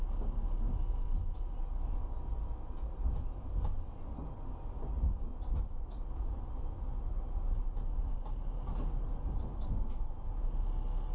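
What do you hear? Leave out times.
Inside the driver's cab of a T12 tram-train running along the track: a steady low rumble with a few faint steady hums above it and scattered light clicks.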